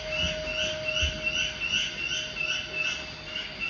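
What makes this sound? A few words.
chirping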